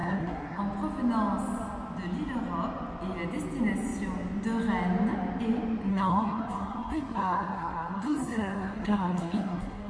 Large train station hall atmostphere, almost unmanned.Traffic noise from above. SNCF announcements and arrival of TGV on platform.
Ambiance de gare vide. Bruit de trafic, venant de dessus. Annonces SNCF et arrivée du TGV sur le quai.